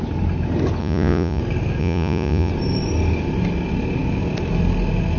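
Continuous low outdoor rumble of background noise, like road traffic or wind, with a faint steady high tone joining about one and a half seconds in.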